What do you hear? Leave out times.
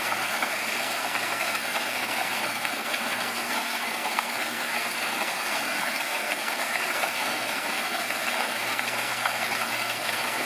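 Water pouring steadily from an artificial rock waterfall into a shallow pool, a continuous splashing rush.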